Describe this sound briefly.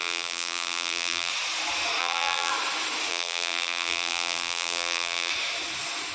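Heavy rain hissing steadily, heard from inside a vehicle workshop.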